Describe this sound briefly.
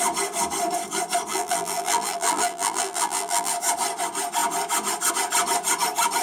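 The rough-cut steel end of a sawn-off 12-gauge double-barrel shotgun's barrels being evened up by filing or grinding.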